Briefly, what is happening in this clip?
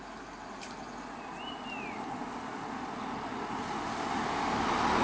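A road vehicle passes on the road.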